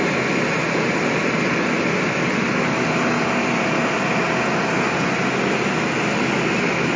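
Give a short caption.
Small plane's engine and propeller running steadily in flight, a loud, even noise heard from inside the cabin.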